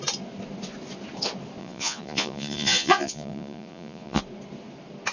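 Scattered clicks and light metal knocks as a stainless steel potato ricer and a pot are handled, loudest in a short clatter about two and a half seconds in, over a steady low hum.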